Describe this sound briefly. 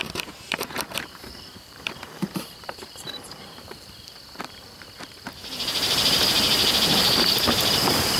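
Insects calling in an even, rhythmic pulsing chirp, with a high note and a lower one pulsing together.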